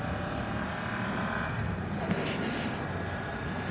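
BMW F900R's parallel-twin engine running under way at about 55–60 km/h, shifting up from second to third gear, under steady wind and road noise. A single sharp click comes just after the start.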